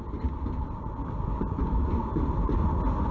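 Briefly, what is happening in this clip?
Steam locomotive working hard as it pulls its coaches up a slope, heard from an open coach behind it with the coaches rumbling along the rails: a loud racket.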